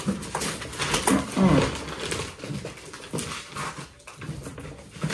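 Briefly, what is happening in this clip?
Cardboard box and brown wrapping paper rustling and scraping in stops and starts as a heavy wrapped package is worked out of the box.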